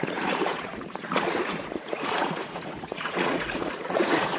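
Wading steps through shallow water and mud in waders: a slosh about once a second.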